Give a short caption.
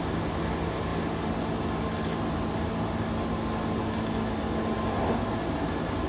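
Running noise of a JR West 221 series electric train at speed, heard from on board: a steady rumble with a constant hum and scattered sharp clicks from the track.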